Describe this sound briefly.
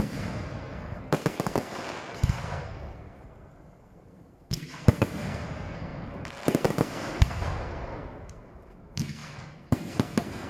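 Aerial fireworks bursting in volleys.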